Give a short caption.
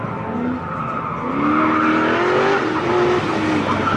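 1965 Chevrolet Corvette's V8 revving up and dropping off again and again as it is driven hard through an autocross cone course, with tyres squealing through the turns.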